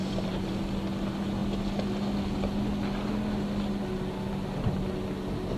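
Toyota Tacoma pickup's engine running steadily at low speed as the truck crawls over a rocky dirt track, heard from inside the cab, with small knocks and rattles and one thump about four and a half seconds in.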